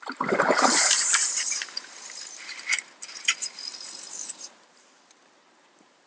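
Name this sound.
fish splash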